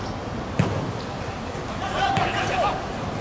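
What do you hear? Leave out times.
A football kicked on a hard outdoor court.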